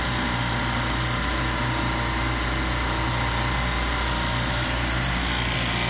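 Steady mechanical drone with a low hum from a commercial refrigeration rack's running compressors and fans.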